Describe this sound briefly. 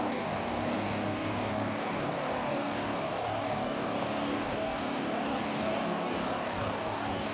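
Woodsman 337-FC 24-inch wood chipper running steadily and loud as whole trees are fed into it and chipped.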